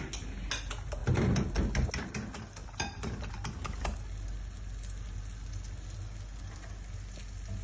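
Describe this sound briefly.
Slices of stale bread frying in hot oil in a frying pan, a steady sizzle.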